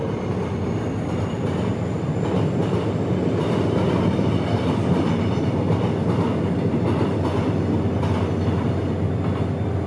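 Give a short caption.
Passenger train running past.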